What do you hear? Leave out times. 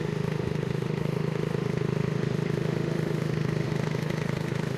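Riding lawn mower engine running steadily, growing gradually louder as the mower drives closer.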